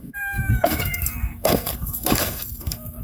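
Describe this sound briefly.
A horse feeding from and pawing beside a low rubber feed tub, making scattered sharp knocks and thuds.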